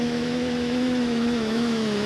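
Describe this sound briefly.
Pro stock diesel pulling truck at full throttle through a pull.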